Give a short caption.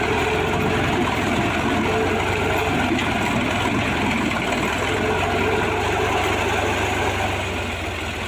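Kubota M5000 tractor's diesel engine running steadily while driving a PTO post-hole auger boring into soil.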